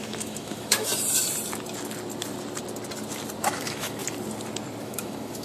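Lighter fluid burning in an aluminium drink bottle, the flame making a steady rushing noise broken by a few sharp pops, about a second in and again past halfway.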